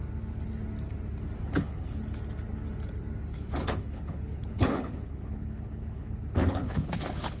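Cat excavator's diesel engine running steadily, with sharp clanks and knocks about one and a half, three and a half and four and a half seconds in and a quick cluster of them near the end.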